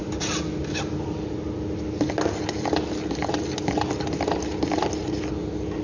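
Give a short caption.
Metal spoon scraping and pressing blended pineapple and dragon fruit pulp in a strainer to squeeze the juice out.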